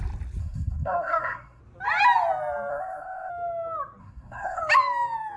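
A dog howling: a short call, then two long howls that each rise briefly and then slide down in pitch.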